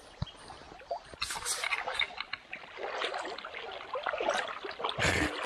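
Water splashing and gurgling in irregular bursts as a carp thrashes through shallow water, with one louder burst a little past four and a half seconds in.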